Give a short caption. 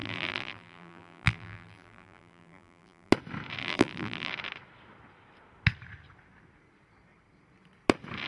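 GLASS 'Blast Furnace' 500-gram firework cake firing.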